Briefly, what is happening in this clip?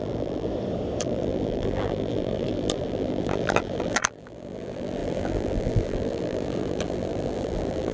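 Steady rushing of turbulent water pouring over the dam's rocks, with a few sharp clicks from handling the rod and reel.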